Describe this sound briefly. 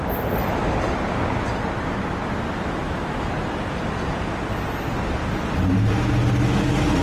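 Steady city street traffic noise.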